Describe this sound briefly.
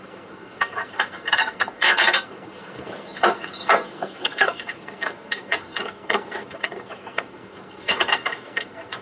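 Ratchet wrench clicking in short irregular runs, with metal clinks of the bolt and aluminum guard plate, as bolts are tightened to mount an aluminum A-arm/CV boot guard on the suspension.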